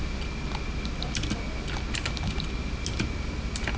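Scattered sharp clicks of a computer keyboard and mouse at a desk, a dozen or so irregular taps with a few louder ones.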